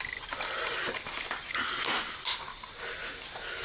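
Plastic DVD case being handled, with two sharp clicks about half a second apart near the middle, over faint rustling.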